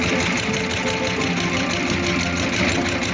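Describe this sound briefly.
Small wooden boat's engine running steadily with a fast, even chatter while the boat tows a shrimp trawl net.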